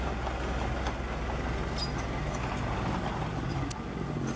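Small crawler bulldozer's diesel engine running steadily as the machine pushes dirt with its blade, with a few sharp metallic clicks from the running gear.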